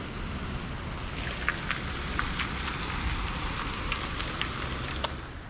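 Wind on the microphone: a steady, uneven low rumble with a few faint ticks through the middle.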